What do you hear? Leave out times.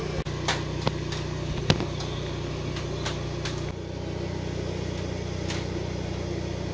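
Steady low hum with a few faint, short clicks scattered through it.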